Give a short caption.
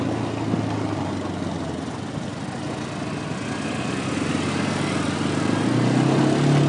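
Quad bike (ATV) engine running under changing throttle.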